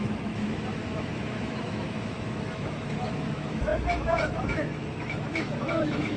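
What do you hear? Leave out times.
An engine running steadily, with people's voices and calls over it.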